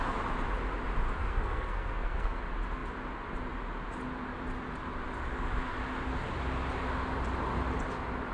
berlin, yorckstraße, underpass to schöneberg